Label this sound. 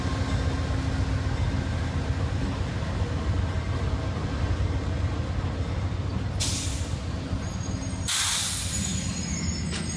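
passenger train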